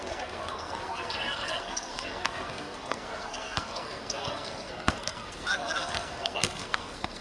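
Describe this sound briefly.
Players shouting and calling to one another during an amateur football match, with the ball being kicked and bouncing on a hard outdoor court.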